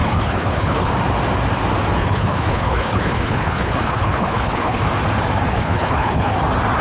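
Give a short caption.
Mobile crane's diesel engine running steadily as it holds and lowers a load.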